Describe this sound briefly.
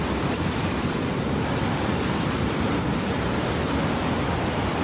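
Steady roar of Niagara's Horseshoe Falls, the water plunging into the gorge, with some wind rumbling on the microphone.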